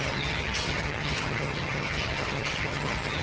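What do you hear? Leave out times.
Steady rainfall, a continuous hiss with many small drop ticks, with a few short bird chirps heard through it.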